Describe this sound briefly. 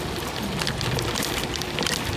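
Bicycle rolling along a gravel and leaf-strewn path: the tyres give irregular clicks and crackles over a low rumble.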